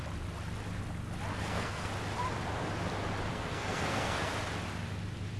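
Sea waves washing onto a beach, surging twice, about one and a half and about three and a half seconds in, over a steady low hum.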